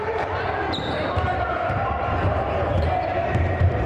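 A basketball dribbled on a hardwood gym floor, with sharp bounces amid the steady chatter and calls of players and spectators.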